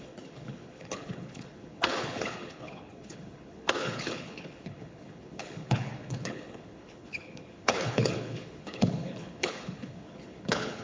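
A badminton rally: rackets striking the shuttlecock again and again, sharp cracks about a second apart at an irregular pace, with a few short squeaks of shoes on the court.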